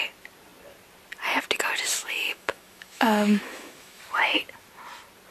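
A young woman whispering in short phrases, with one briefly voiced sound a little past the middle.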